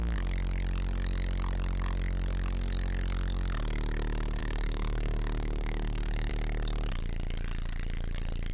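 Deep bass from two Kicker L7 15-inch car subwoofers driven by a Kicker KX2500.1 amplifier at full power, heard inside the car's cabin. The bass line is long held notes that step abruptly to a new pitch every three to four seconds, loud enough to overload the recording.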